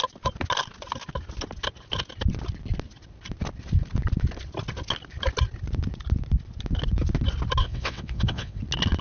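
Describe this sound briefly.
Wrench and metal hardware working on a pipe rail while gate-hinge bullet connectors are fitted: scattered metal clinks, scrapes and rattles.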